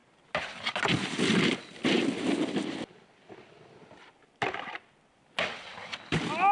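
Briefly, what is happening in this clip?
Snowboard landing and scraping across hard-packed snow in several short, abruptly cut takes, each starting with a sharp hit of the board.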